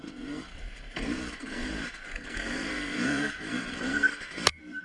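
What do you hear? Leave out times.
Off-road dirt bike engine revving up and down again and again under hard riding over rough ground.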